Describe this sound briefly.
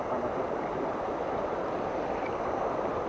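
Steady rush of a shallow river current running over rapids.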